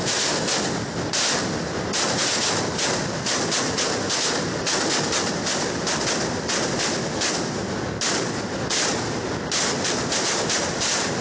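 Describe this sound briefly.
Ground firecrackers exploding in a rapid, unbroken barrage of loud bangs, so close together that they run into one continuous crackle.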